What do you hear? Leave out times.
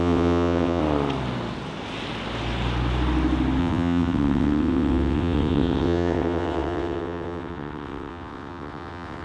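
Alfa Romeo Giulia Quadrifoglio's 2.9-litre twin-turbo V6 accelerating hard.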